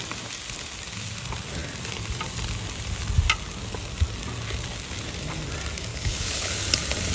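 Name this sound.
frying food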